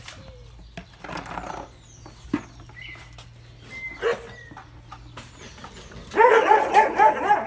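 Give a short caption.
Pointer dogs barking in fast, excited volleys.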